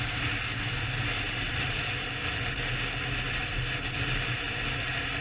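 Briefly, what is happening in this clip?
Steady engine drone and wind rush of a BMW touring motorcycle cruising at road speed, heard from the rider's position.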